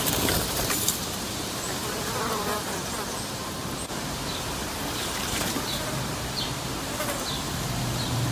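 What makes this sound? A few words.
insect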